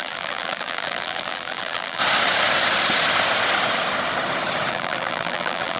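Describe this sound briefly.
Catherine wheel firework burning: a few sputters of the fuse.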